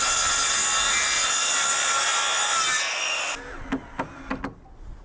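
Makita circular saw running steadily through a wooden board for about three seconds; the cut then stops and a few light knocks and clicks follow.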